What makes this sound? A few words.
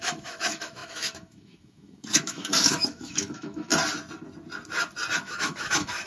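scraping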